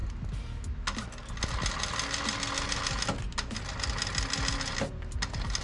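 TechSew 2750 cylinder-arm industrial sewing machine stitching a hair weft onto a wig cap, on its 700 speed setting. It runs in spurts, stopping briefly near the start, a little past halfway and about four and a half seconds in.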